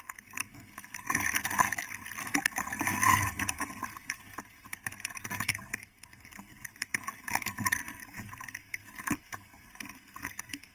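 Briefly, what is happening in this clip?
Fast river current rushing and splashing around a kayak, with paddle splashes in the water.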